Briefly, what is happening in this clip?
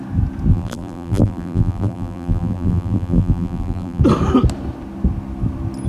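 Handling noise of a Diana Chaser CO2 air gun being worked on in a foam-lined case.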